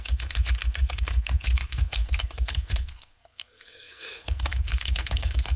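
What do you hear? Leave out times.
Typing on a computer keyboard: a fast, steady run of keystrokes broken by short pauses.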